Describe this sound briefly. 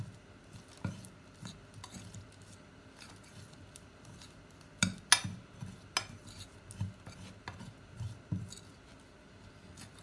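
Metal spoon stirring a thick cornstarch-and-water mix (oobleck) in a glass bowl, with irregular clinks and scrapes against the glass.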